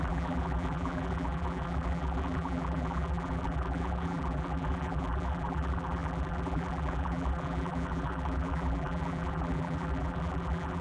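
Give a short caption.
Heavy diesel truck engine idling steadily, an even low rumble that does not change.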